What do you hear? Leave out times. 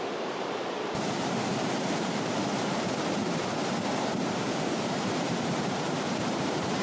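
A mountain river in flood after days of heavy rain, its muddy torrent rushing steadily.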